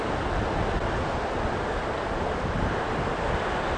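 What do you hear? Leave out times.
Steady rush of white water from the Scavaig River's falls tumbling over rock slabs into the sea loch, with wind buffeting the microphone as a low, uneven rumble.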